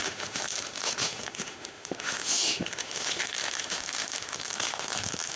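The shiny wrapper of a Pokémon card booster pack being torn open and crinkled by hand: irregular crackling, with one louder rip about two and a half seconds in.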